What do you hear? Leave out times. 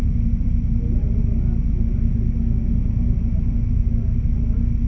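Steady low rumble of a 1997 Honda Civic 1.5's four-cylinder engine idling, heard from inside the stripped-out race car's cabin.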